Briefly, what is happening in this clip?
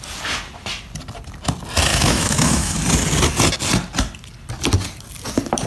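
Utility knife slitting the packing tape on a cardboard box, with irregular bursts of tape tearing and the cardboard flaps scraping and rustling as the box is opened.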